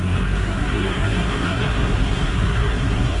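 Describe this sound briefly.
Steady low rumble with a faint hiss: continuous background machine noise, with no distinct handling sounds standing out.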